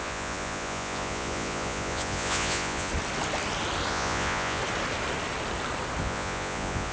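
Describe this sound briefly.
Sea surf: waves breaking and washing in a steady rush, with louder surges of breaking water several times.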